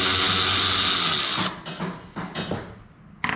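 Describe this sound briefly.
A handheld power tool backing out the bolts that hold the snowblower's auger paddles. A low hum with two sharp clicks comes first.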